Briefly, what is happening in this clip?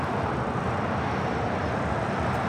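Steady outdoor roar of airport and road traffic, with distant jet aircraft engines.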